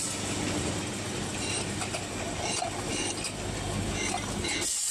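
Automatic coffee bean filling and capping machine running: a steady mechanical noise from the rotary filling turntable and can conveyor, with light clicks scattered throughout and short hisses at the start and again just before the end.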